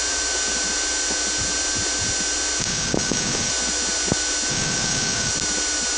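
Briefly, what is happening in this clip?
Steady hum and hiss of an old dashcam videotape's audio track.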